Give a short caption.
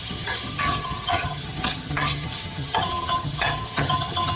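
Metal spoon scraping and knocking against a stainless steel pot while stirring sliced onion and red bell pepper sautéing in oil, which sizzles underneath.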